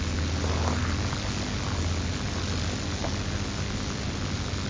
Soundscapes > Other
Field recording taken beneath the towers of a power plant adjacent to its dam. The foreground is the crackling sound of electricity passing through the cables, surrounded by the sounds of nature: grasshoppers, cicadas, crickets, and a few cars in the distance.